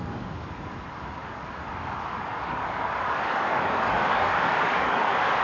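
A car driving past on a road: tyre noise builds over a few seconds and stays loud near the end as the car passes close by.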